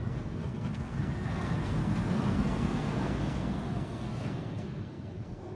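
Inverted steel roller coaster train rumbling along the track overhead, swelling about one and a half to two and a half seconds in and then fading as it moves away.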